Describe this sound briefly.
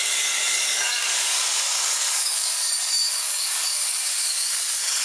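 Makita sliding compound miter saw cutting kerfs into a melamine insert, with its dust extractor running steadily throughout.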